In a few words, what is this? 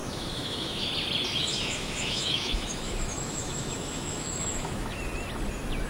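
songbird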